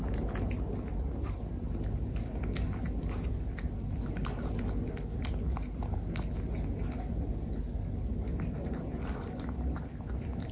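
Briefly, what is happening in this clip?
A grey cat chewing and licking up flaked tuna from a plate: a steady run of small wet smacks and clicks.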